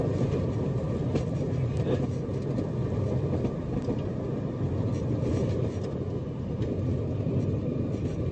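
Steady low rumble of a private jet rolling down the runway after landing, heard from inside the cockpit. It eases slightly as the aircraft slows.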